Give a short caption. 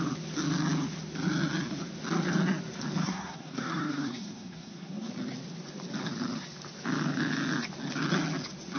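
Dogs growling in play in rapid, irregular short bouts while tugging at a toy made of knotted socks.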